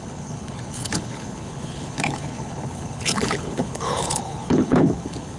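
Scattered knocks and clunks in a plastic fishing kayak as a big blue catfish that has just been landed is handled in the boat, with the loudest pair of knocks about four and a half seconds in.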